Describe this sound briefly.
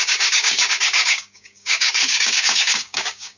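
Hand-sanding a bare wooden trowel handle.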